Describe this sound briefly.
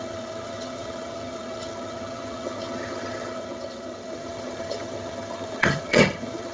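Mallet blows on a leather stamping tool, tooling a pattern into veg-tan leather. The taps are sharp and come mostly in quick pairs.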